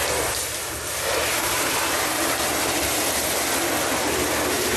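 Garden hose spray nozzle spraying water onto a car's side panels, a steady hiss of spray that dips briefly about a second in.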